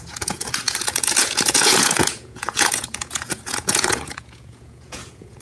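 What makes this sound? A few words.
card pack wrapper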